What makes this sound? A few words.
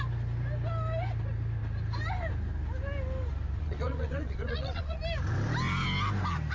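UTV engine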